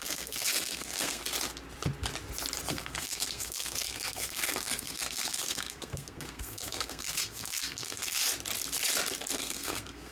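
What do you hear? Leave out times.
Foil wrappers of baseball card packs crinkling as the packs are picked up, shuffled and stacked, in quick runs with short pauses.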